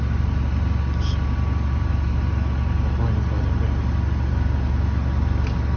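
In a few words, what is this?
truck engine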